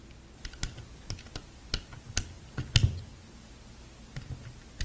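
Ratchet-head torque wrench clicking as the fan clutch's friction retaining plate screws are run down to 30 inch-pounds: about a dozen sharp clicks in uneven groups, the strongest about three seconds in.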